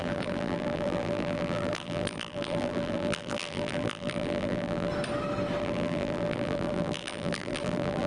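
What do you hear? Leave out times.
Air hockey puck clacking against the mallets and the table's rails in a fast rally, sharp knocks at an irregular pace, over a steady hum.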